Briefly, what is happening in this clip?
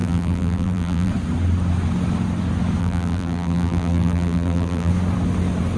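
A boat's engine running steadily while under way, with a low, even hum, over a rush of water and wind noise on the microphone.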